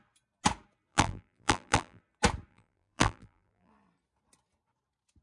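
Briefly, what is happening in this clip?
Competition handgun fired in a USPSA stage.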